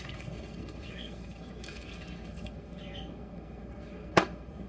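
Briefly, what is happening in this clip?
Chicken broth pouring and trickling from a can into a skillet of sautéed vegetables.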